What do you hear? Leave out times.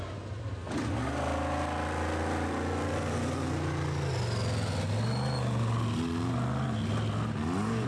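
Race engines of a methanol-burning sandrail and an Ultra4 Jeep Wrangler at full throttle.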